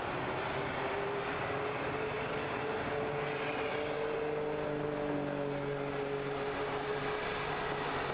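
Thai steam locomotive No. 824 running in with its train, a loud rushing noise throughout. Over it a long, steady tone held for about eight seconds, slowly rising in pitch before fading near the end.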